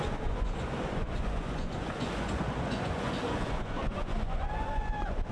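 Loud, steady low rumble of a motorboat under way, with wind buffeting the microphone and water rushing past the hull, and a short pitched call about five seconds in.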